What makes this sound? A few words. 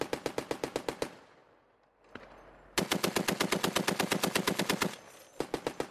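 machine gun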